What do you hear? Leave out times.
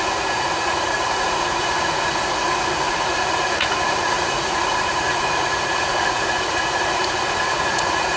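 Scattered clicks and knocks from the plastic housing and brush parts of an electric impact wrench being handled and fitted together by hand.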